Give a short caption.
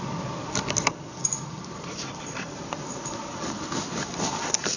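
Footsteps pushing through forest undergrowth.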